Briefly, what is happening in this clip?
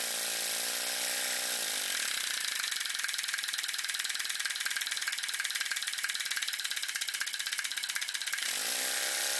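A Microcosm S10 model mill steam engine runs fast on compressed air, with a steady hiss of exhaust air.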